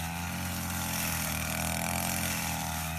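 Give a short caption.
Petrol brush cutter engine running at high speed while cutting grass, its pitch wavering up and down with the throttle and the load.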